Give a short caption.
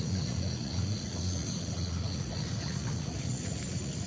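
Insects calling in a steady high-pitched chorus that pulses evenly.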